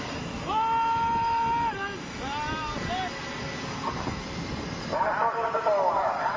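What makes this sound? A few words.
aircraft carrier deck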